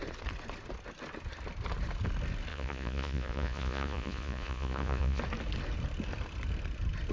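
Hardtail mountain bike rolling over a rocky trail: frequent sharp clicks and clatters of the bike over the rocks, over a steady low rumble.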